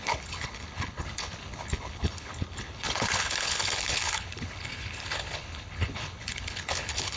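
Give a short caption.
African elephant browsing on a thorny bush: faint snaps and cracks of twigs and rustling leaves as her trunk tears branches off.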